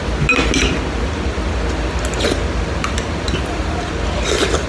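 Eating sounds: a couple of sharp clicks of dishware about half a second in, then a few fainter ticks and soft chewing, over a low steady hum.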